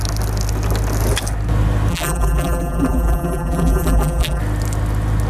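Water from a Snubby hose spray gun running over a car's paintwork and splashing off the panels, as the rinse water sheets off the freshly washed paint. A steady low rumble runs underneath, with a few short clicks.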